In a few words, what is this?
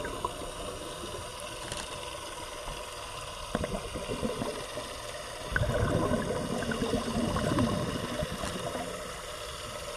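scuba bubbles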